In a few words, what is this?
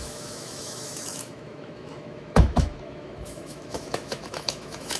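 spray bottle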